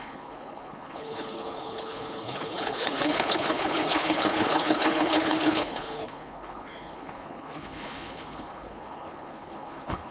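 Singer computerized sewing machine stitching a short run of seam. The motor starts about a second in, speeds up to a fast, even stitch rhythm about two seconds later, and stops about six seconds in.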